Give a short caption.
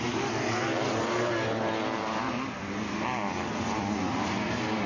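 Several sidecar motocross outfits racing, their engines revving hard and dropping back as they accelerate, jump and corner, the pitch rising and falling continuously with overlapping engines.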